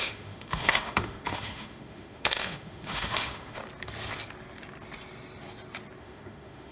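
Small metal pieces clinking twice, at the start and about two seconds in, each with a brief high ring, between bouts of rustling as the cardboard box and its packing are handled.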